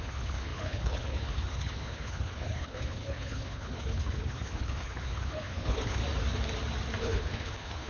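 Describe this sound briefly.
Steady, even hiss of rainforest ambience with a low rumble underneath.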